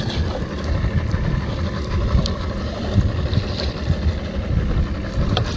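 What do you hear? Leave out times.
Wind buffeting the microphone on an open boat, an uneven low rumble with hiss, and a few faint sharp clicks of a fillet knife against a plastic cutting board as bait is cut.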